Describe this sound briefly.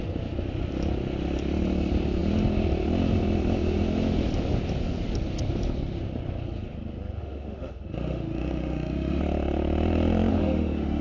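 Vintage motocross motorcycle engine running under racing throttle, rising and falling, with clattering and scraping.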